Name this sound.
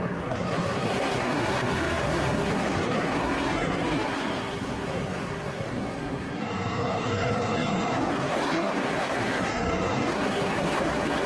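surf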